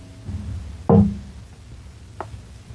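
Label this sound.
knock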